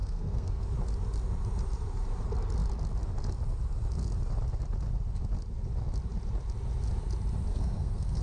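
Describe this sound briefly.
Heavy wind rumble on a GoPro's microphone riding at racing speed in a bicycle race pack, with road and bike noise and scattered high clicks.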